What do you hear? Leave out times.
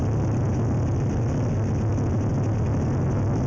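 Legends car's four-cylinder Yamaha motorcycle engine idling, loud and steady throughout, picked up close by the car's own onboard camera.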